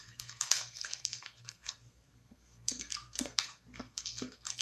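Small plastic candy packet crinkling and crackling as it is handled and opened, in short irregular bursts with a pause about halfway through.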